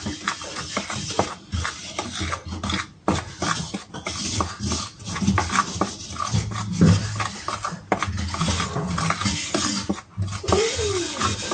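A spoon stirring a dry flour mix in a plastic bowl: a faint, irregular scraping and rubbing with short pauses between strokes.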